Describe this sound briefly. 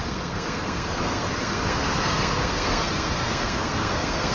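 Ocean surf breaking and washing over the rocks of a jetty, a steady rushing noise.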